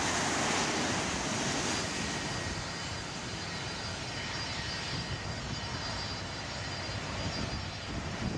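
Airplane engine noise: a steady rush with a thin high whine. It swells about a second or two in and then holds.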